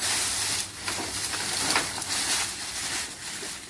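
Thin black plastic bag rustling and crinkling in uneven swells as it is pulled down over a bundle of split bamboo poles.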